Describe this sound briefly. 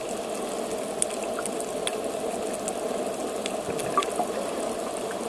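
Underwater sound picked up through a camera's housing on a scuba dive: a steady rushing water noise.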